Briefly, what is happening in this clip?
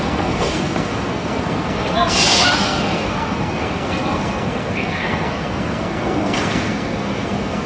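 Escalator running steadily as it carries the rider up, a continuous low mechanical rumble with a steady hum.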